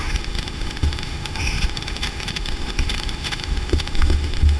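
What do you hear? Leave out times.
Muffled bumping and rumbling of a Yamaha Nytro snowmobile ride, picked up by a mounted camera in its case.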